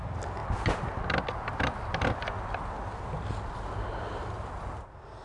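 A large 4x5 twin-lens reflex camera being handled and adjusted: a few scattered soft clicks and knocks, the clearest about half a second in, over a low steady hum.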